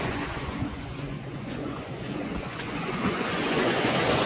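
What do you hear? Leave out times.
Small Baltic Sea waves breaking and washing onto a sandy beach, the surf swelling and easing several times, with wind buffeting the microphone.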